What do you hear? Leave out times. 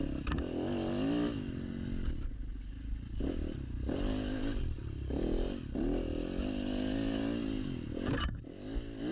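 Yamaha dirt bike engine revving up and down, its pitch rising and falling constantly as the rider works the throttle on a rough trail. A few sharp knocks come from the bike over the bumps.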